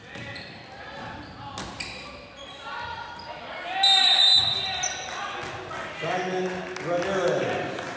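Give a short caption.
Basketball gym sounds: voices and a ball bouncing on the hardwood floor.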